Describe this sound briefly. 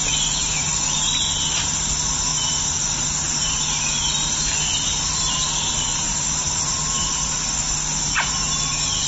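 Tropical rainforest ambience: a steady chorus of insects with a pulsing high trill, scattered short bird chirps, and a few sharp clicks.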